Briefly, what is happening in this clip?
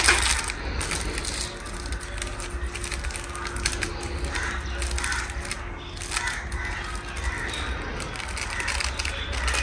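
Rubbing and scraping of hands working spice masala into raw chicken pieces, with scattered small clicks and knocks.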